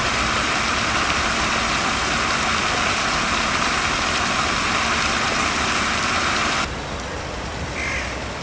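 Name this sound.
ambient noise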